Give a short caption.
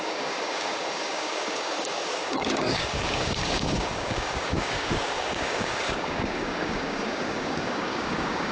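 Fast river water running high over rocks, a steady rushing wash.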